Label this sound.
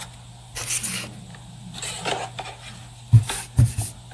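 slime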